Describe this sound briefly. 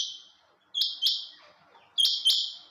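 Rain quail (chinga) calling.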